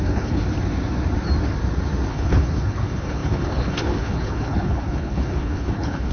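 Steady low hum of a car heard from inside its cabin, with a couple of faint clicks about two and a half and four seconds in.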